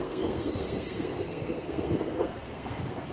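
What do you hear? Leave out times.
Steady road and wind noise from a moving vehicle.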